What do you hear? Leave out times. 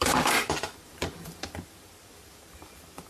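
Plastic clicks and clatter from a Stamparatus stamping platform and ink pad being handled. A few light taps.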